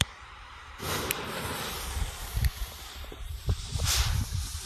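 A lighter clicks, then about a second later the fuse of an orange pyrotechnic smoke flare catches and hisses steadily as it spits sparks. The hiss swells near the end as the flare gets going.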